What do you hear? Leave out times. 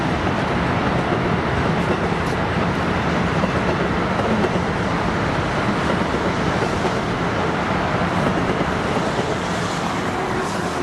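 NJ Transit ALP-45DP locomotive and bilevel coaches rolling past with a steady rumble of wheels and machinery.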